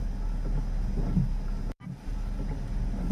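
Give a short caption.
Rain on a car's roof and windows heard from inside the car: a steady low rumble with a patter of drops.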